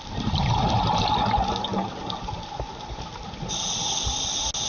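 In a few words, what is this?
scuba bubbles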